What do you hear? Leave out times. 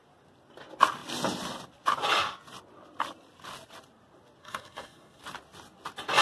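Hands crumbling a soft sand-cement cylinder in a basin of water: irregular gritty crunches and crackles mixed with wet sloshing.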